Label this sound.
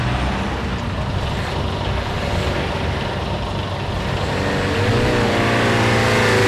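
vehicle engine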